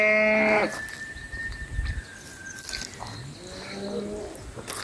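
A cow mooing: one long, loud call that ends about a second in, then a second, fainter moo near the end.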